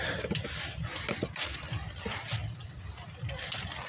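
Mountain bike rattling as it is ridden, with irregular sharp clicks and knocks over a low rumble; two louder knocks come about a second in and near the end.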